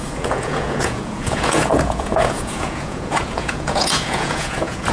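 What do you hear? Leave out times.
Pages of a hardcover comic book being turned and handled: soft paper rustles and flicks.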